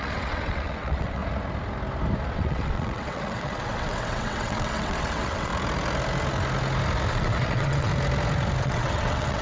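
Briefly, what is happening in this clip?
Ford 7710 4WD tractor's diesel engine running as the tractor is driven about.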